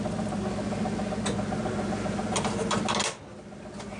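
A saucepan taken off a stovetop and kitchen bottles handled: a few clinks and knocks, the loudest just after three seconds in, over a steady background hum that drops away right after it.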